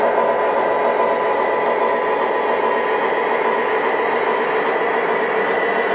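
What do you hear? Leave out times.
O-gauge model train running on three-rail track.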